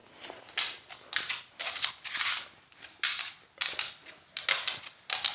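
Scratchy rustling of a hand rubbing and scratching a cat's fur right next to the microphone, in about a dozen short, uneven strokes.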